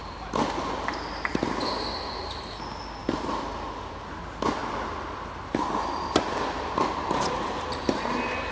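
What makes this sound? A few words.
tennis ball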